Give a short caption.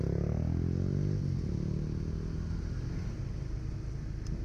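Steady low rumble of traffic and wind while riding along a street.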